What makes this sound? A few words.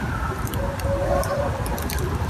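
leaves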